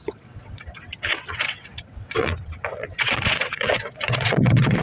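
Irregular rattling, scraping and knocking as a mesh fish trap is handled against the side of a small wooden fishing boat, growing louder and denser from about three seconds in.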